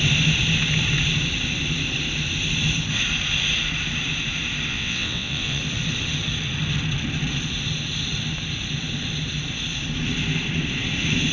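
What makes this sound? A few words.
wind noise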